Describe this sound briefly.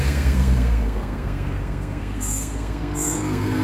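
Motor vehicles on the street, their engines rising and falling in pitch as they accelerate and change gear.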